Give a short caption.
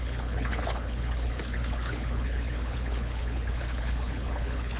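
Steady trickle of water in a fish tank over a constant low hum.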